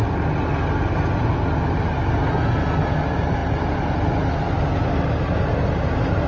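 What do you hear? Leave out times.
Diesel engines of a JCB backhoe loader and a tipper truck running steadily as the backhoe pushes the stranded truck, a constant drone with no sharp changes in revs.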